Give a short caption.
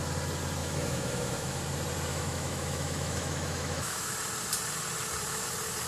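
Toyota Land Cruiser FJ80's engine running at low revs as the truck crawls over rough trail, with a few sharp clicks.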